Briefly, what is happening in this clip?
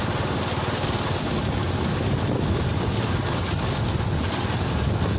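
Steady wind buffeting the microphone of a moving vehicle, over a low road and engine rumble.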